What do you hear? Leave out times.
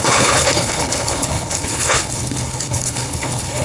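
Food sizzling steadily in a frying pan, with scattered clinks and taps of utensils against the pan and plates.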